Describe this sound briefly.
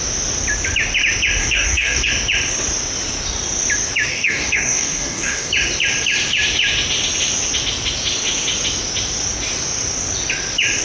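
Outdoor insect drone.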